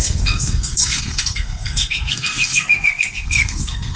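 Hummingbirds chipping and twittering around feeders: many sharp high chips, with a quick run of repeated notes a little after two seconds in, over a low rumble.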